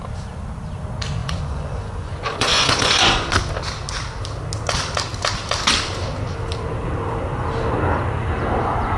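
Paintball markers firing in quick strings of pops: about five shots around two and a half seconds in, then about five more a couple of seconds later.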